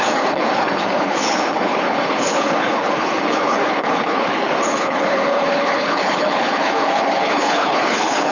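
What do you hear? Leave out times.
Docklands Light Railway B2007 Stock train running through a tunnel, heard inside the car: a steady rumble of wheels on rail.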